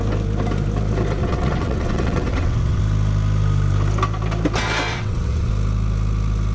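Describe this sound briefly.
Engine of a compact tracked loader running steadily, with scattered clunks and knocks as its grapple handles a heavy log.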